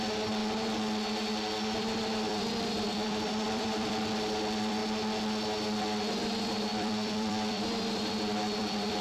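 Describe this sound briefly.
Multirotor drone's motors and propellers running close to the on-board camera: a steady hum with a thin high whine above it, the pitch wavering slightly as the drone holds and adjusts its position.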